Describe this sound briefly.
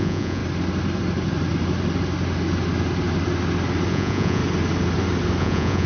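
Kubota DC-105X rice combine harvester's diesel engine running steadily under working load, its hum growing gradually louder.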